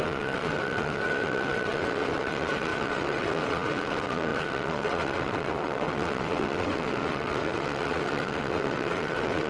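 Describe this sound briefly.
Narrow-gauge diesel railcar heard from inside the driver's cab while under way: a steady running noise of engine and wheels on the rails.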